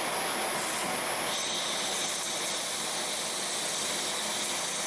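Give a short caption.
CNC lathe machining brass bar stock under flood coolant: steady machine noise with coolant spray, and a few falling whines. The sound changes abruptly a few times.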